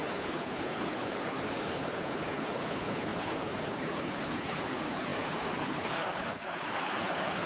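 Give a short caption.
Loud, steady rush of a large waterfall heard close up in its spray: Vernal Fall on the Merced River.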